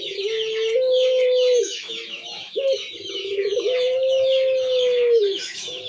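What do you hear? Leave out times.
Puter pelung dove cooing.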